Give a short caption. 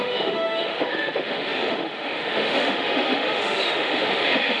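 Freight train of JR container flatcars passing at speed: a steady loud rolling noise of steel wheels on rail with clicks at the rail joints.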